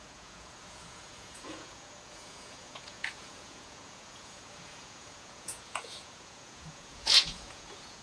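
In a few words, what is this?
room tone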